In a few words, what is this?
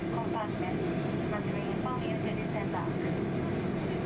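cabin announcement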